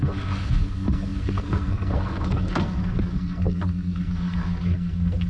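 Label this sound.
trolling motor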